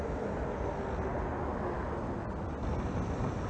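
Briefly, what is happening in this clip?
City street traffic: cars passing and streetcars running on their rails.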